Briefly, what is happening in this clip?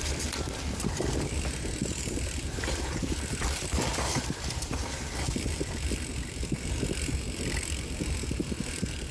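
Bicycle rolling along a bumpy dirt forest track: a steady low rumble with frequent short knocks and rattles as the bike jolts over the ground.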